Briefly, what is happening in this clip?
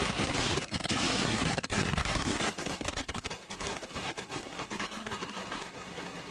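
A machine's engine running with a steady low hum over rushing water.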